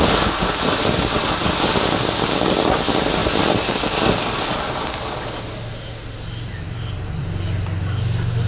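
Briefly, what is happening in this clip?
Supreme 'Candy Box' firework fountain burning.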